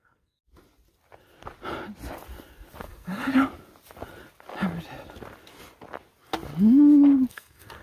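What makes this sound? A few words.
footsteps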